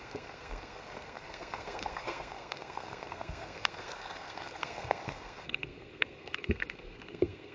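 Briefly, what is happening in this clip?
Steady rain falling on the lake and the boat.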